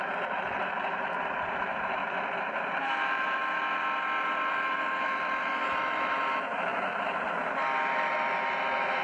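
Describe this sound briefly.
G-scale model BR 218 diesel locomotive running along garden-railway track, giving a continuous mechanical hum.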